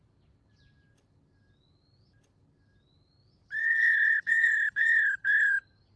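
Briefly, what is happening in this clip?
Black-throated laughingthrush calling: four bouts of five or six loud, evenly spaced harsh notes.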